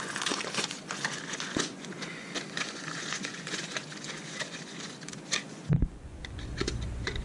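Clear plastic wrapping crinkling and tearing as a new wall light switch is pulled out of its packaging, with many small crackles, and one louder knock about five and a half seconds in.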